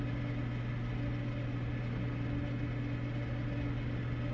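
A steady low machine hum, with a brief light click near the end.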